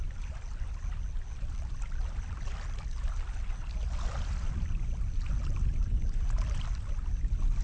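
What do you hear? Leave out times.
Wind rumbling on the microphone, an unsteady low buffeting, with faint lapping of small waves at the shore and a thin, steady high buzz.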